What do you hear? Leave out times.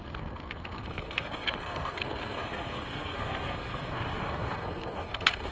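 Mountain bike ridden fast on a dirt trail: wind rushing over the microphone and knobby tyres rolling over dirt.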